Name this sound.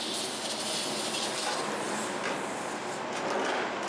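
impact wrench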